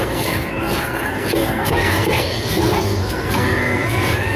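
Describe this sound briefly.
Wooden spatula stirring and scraping dry rice grains around a nonstick frying pan as the rice toasts in a little butter.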